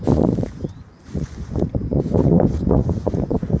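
Footsteps through dense, dry, overgrown clover and grass, with stems brushing and rustling in irregular bursts and a short lull about a second in.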